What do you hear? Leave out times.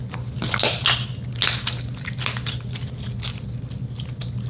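Glossy slime being stretched and squeezed by hand, making scattered sticky clicks and pops.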